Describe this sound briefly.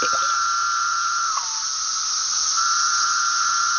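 A chorus of 17-year periodical cicadas.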